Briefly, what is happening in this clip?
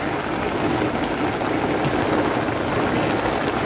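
Steady sizzling and bubbling from a large aluminium pot of chicken pulao cooking, the liquid cooking off as the rice is turned over with a spatula.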